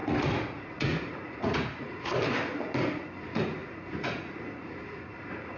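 A golden retriever's paws striking a hardwood floor as it pounces on a laser dot: a run of about seven sharp knocks, roughly one every two-thirds of a second, that stops after about four and a half seconds.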